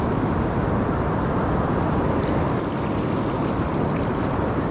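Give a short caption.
Ocean surf washing in steadily.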